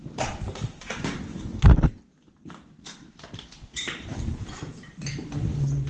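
Footsteps crunching over rubble and broken glass, with irregular clicks and clinks of debris and one heavier knock about two seconds in.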